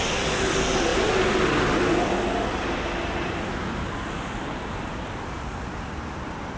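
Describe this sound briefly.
Road traffic on a rain-wet street.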